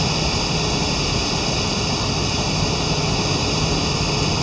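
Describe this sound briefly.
Steady rush of heavy river flow pouring through a dam's open spillway gates and churning the tailwater.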